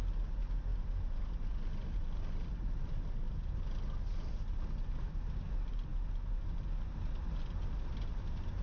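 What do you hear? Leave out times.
Inside a car's cabin while driving slowly over a brick-paver road: a loud, steady low rumble of tyres and engine.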